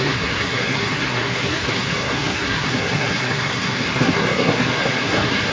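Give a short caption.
Motorcycle engine running steadily at idle while the bike is ridden slowly.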